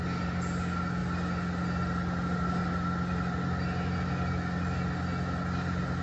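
A steady, loud machine-like drone with a constant low hum and a fainter higher whine, unchanging throughout; it starts abruptly a moment in, right after a brief dropout.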